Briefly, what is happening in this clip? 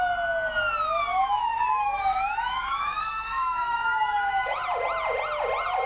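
Several fire engine sirens sounding together.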